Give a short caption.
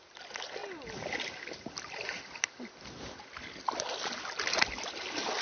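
Shallow river water sloshing and splashing around someone wading through it, with a few sharp clicks.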